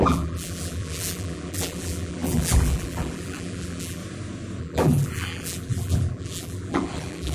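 Steady low hum of cold-room refrigeration equipment, with several knocks and thumps over it, the loudest about two and a half seconds in.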